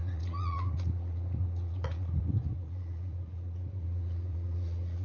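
A short high cry, rising and then falling, about half a second in, over a steady low hum.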